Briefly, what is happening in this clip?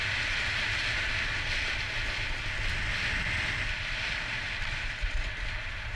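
Steady rushing wind on the microphone, with a low buffeting rumble, over the continuous hiss and scrape of edges sliding on groomed snow during a fast downhill run.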